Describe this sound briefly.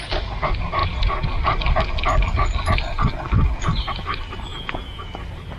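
A dog panting rapidly and rhythmically right at the microphone of a camera mounted on its head.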